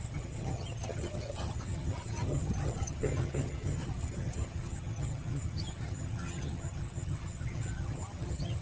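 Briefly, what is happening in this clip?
Rumbling wind noise on the microphone.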